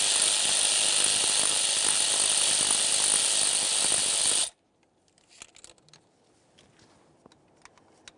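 A cordless power tool on a socket extension runs steadily for almost five seconds, spinning out an ignition coil's 8mm mounting bolt, then cuts off suddenly. Faint small clicks and taps follow as the loosened bolt is handled.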